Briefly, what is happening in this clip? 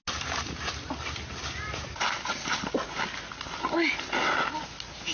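A person's voice in scattered short syllables over faint outdoor background sound.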